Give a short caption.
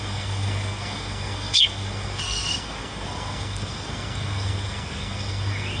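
House sparrow chirping.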